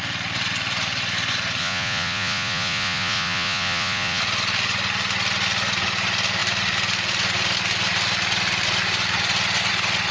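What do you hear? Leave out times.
Mini tiller's small single-cylinder petrol engine running steadily while its tines churn dry, hard soil.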